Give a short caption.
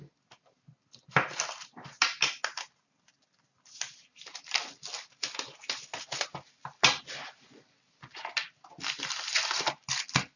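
Cardboard hockey card hobby box torn open and its foil card packs pulled out, handled and stacked: a run of short tearing, rustling and crinkling noises.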